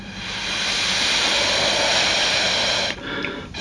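Breath blown through a drinking straw onto wet acrylic paint, spreading a poppy petal: a steady hiss lasting about three seconds, then a short pause and a second blow starting near the end.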